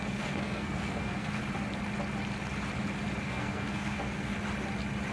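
Floodwater gushing up out of a street manhole: a steady rushing of water with a constant low hum underneath.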